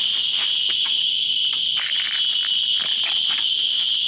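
Insects in the forest keeping up a steady, high-pitched buzz, with scattered short crackles and clicks, the loudest about two seconds in.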